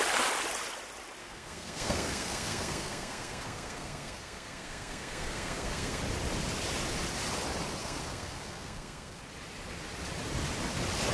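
Sea waves breaking and washing, swelling and easing in surges every few seconds.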